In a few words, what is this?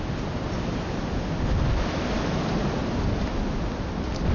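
wind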